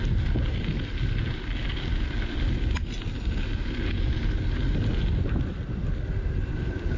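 Bicycle rolling along a gravel path, with wind buffeting the microphone over the rumble of the tyres; a sharp double click about two and a half seconds in.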